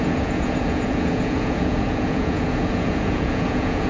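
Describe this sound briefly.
Combine harvester and grain-cart tractor engines running steadily while the combine's unloading auger pours wheat into the cart.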